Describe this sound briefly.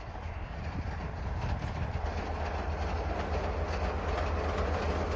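Tank's engine running with a steady deep rumble and a dense hiss of noise, just after the tank has fired its main gun.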